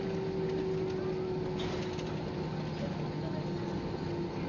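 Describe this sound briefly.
Cabin noise of an Airbus A320-214 slowing on the runway after touchdown: its CFM56 engines spooling down, a steady hum whose tone sinks slowly in pitch, over the low rumble of the wheels rolling, with a couple of light knocks.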